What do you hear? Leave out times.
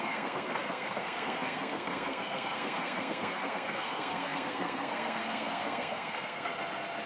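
A diesel-hauled passenger train approaches and passes at speed, its engine growing louder.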